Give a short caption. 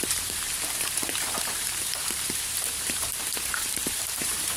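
Gentle rain falling on concrete: a steady patter with scattered louder single drops, over a faint low rumble.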